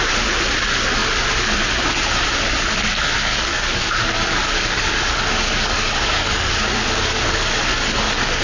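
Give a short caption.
Indoor mall fountain.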